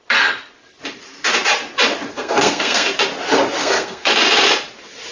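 Rough scraping and rubbing of wood and board in irregular bursts, with knocks, as the back panel of a kitchen sink base cabinet is worked loose by hand.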